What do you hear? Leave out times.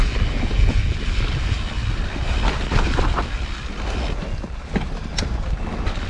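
Vitus Mythique 29 VRX mountain bike ridden down rough singletrack. Wind rushes over the microphone and the tyres roll on dirt, with repeated clatters and knocks as the bike rattles over bumps.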